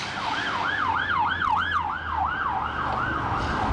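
Emergency vehicle siren sounding a fast yelp, its pitch sweeping up and down several times a second. It grows fainter in the second half.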